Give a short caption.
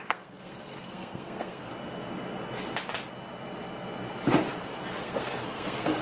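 A shipping package being opened and unpacked by hand: rustling and scraping of the packaging, broken by many irregular knocks and taps as it is handled.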